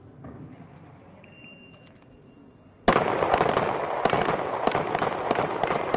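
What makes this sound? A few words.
handgun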